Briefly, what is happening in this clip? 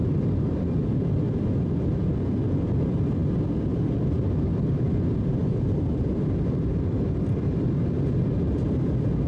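Steady low rumble inside the cabin of an Embraer E175 regional jet in flight, the noise of its engines and the air rushing past the fuselage, unchanging throughout.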